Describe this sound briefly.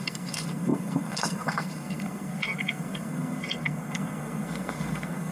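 Royal Enfield Himalayan clutch plates, steel and friction, clinking and scraping against each other and the clutch basket as they are handled and stacked in. A run of light metallic clicks.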